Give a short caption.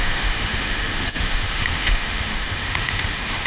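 Wind rumble on the microphone and rolling noise from a bicycle ride, with a few light clicks and rattles.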